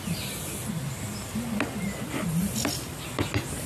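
Kitchen knife cutting through a soft pancake cake on a plate: faint, with four short sharp clicks from about two seconds in.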